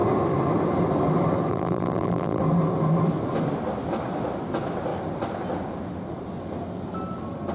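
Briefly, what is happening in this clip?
Keihan Ishiyama-Sakamoto Line electric train running on street-level track.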